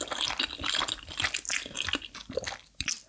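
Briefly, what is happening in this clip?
Close-miked eating sounds: wet chewing of Chapagetti black bean noodles and crunching of green onion kimchi, a dense run of small clicks and smacks.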